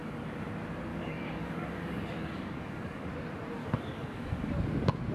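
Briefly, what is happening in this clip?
Steady wind and outdoor background noise.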